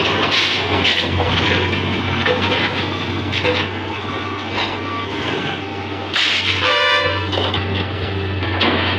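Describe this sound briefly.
Harsco track-renewal machine working on the railway line: a steady diesel drone with many knocks and rattles of the machinery.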